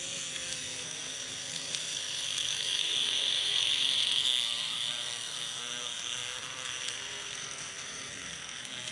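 KATO N-gauge 683 series Thunderbird model train running along the track, its small motor and wheels giving a steady mechanical whine and rattle. It grows loudest about three to four seconds in as the train draws past, then eases off.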